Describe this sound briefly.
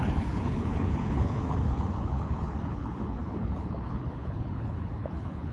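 City street traffic.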